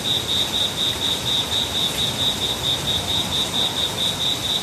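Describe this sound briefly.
A cricket chirping in a steady, fast, high-pitched pulsing trill that keeps an even rhythm throughout.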